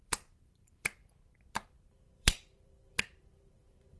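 Five sharp finger snaps in a steady rhythm, a little under one and a half a second.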